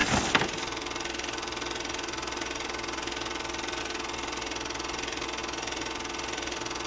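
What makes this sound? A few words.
sound effect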